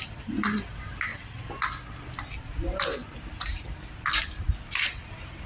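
Footsteps clicking on a paved seaside walkway at an easy walking pace, about one step every half-second to second, over a low wind rumble.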